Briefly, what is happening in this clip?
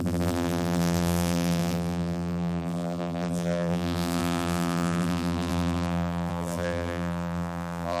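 A motor vehicle's engine running close by with a loud, low drone that rises slightly in pitch.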